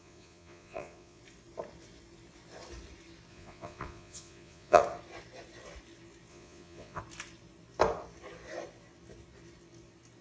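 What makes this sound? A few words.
spatula scraping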